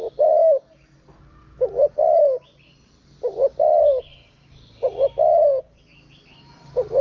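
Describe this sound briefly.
Spotted dove cooing.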